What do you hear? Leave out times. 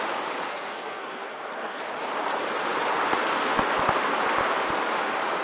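Wind rushing over the microphone of a camera mounted on a flying Mini Talon RC plane.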